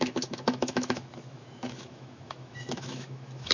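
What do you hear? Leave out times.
Hands squishing, stretching and pressing thick slime, giving a rapid run of wet clicks and pops from trapped air.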